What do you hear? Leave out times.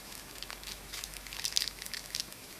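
Small clear plastic bag crinkling and rustling as fingers handle and open it: a scatter of short crackles throughout.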